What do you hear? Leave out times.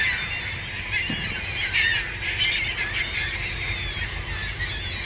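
A huge flock of gulls calling at once.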